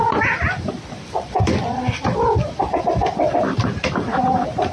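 A cat and a red fox play-fighting at close quarters: wavering, whining yowls in several runs, most of them between about one and a half and three seconds in and again near the end, with short scuffling clicks in between.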